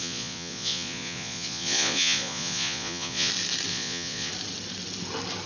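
Skewered corn and meat sizzling faintly over glowing charcoal, with a few sharp crackles near the middle and the hiss swelling about three seconds in.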